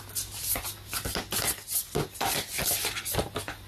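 A deck of large round oracle cards being shuffled by hand: a string of irregular clicks and flicks as the cards slide and tap against each other.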